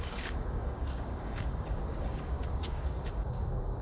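Footsteps and scuffs on a rocky creek bank, heard as a quick run of sharp clicks at the start and then irregular single clicks, over a steady low rumble.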